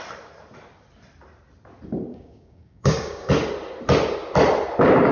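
Hammer blows nailing carpet tack strip to the floor: a lighter knock about one and a half seconds in, then four quick strikes about half a second apart, followed by a longer noise that fades away.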